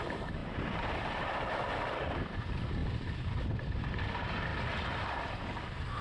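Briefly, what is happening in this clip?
Wind buffeting a skier's camera microphone at speed.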